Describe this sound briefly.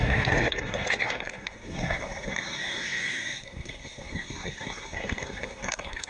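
Scuba diver breathing through a regulator underwater.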